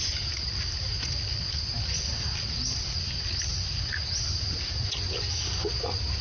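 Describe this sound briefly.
Forest ambience: a steady insect chorus holding a continuous high buzz, over a constant low rumble.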